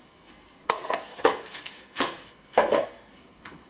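Kitchen handling noises while seasonings are added to a pan of vegetables: about half a dozen sharp clicks and knocks, irregularly spaced.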